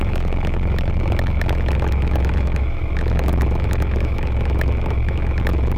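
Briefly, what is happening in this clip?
Rotax 912 ULS flat-four engine and propeller of an Aeroprakt A22LS Foxbat ultralight droning steadily in flight, heard from inside the cockpit.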